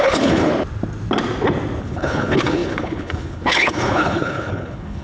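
Rubber bumper plates being slid onto a steel barbell sleeve, their steel hubs clanking against the sleeve and against each other in several sharp knocks, some with a short metallic ring.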